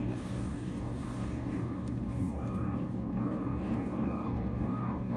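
Birds calling over and over in short arching cries, above a steady low rush of noise.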